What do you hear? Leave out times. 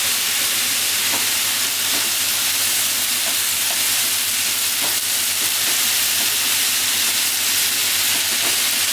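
Pork and vegetable stir-fry sizzling steadily in a frying pan as it is tossed with wooden chopsticks.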